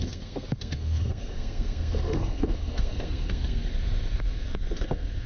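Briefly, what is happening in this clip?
Fishing boat's engine running with a steady low drone, with scattered sharp knocks and clatter over it.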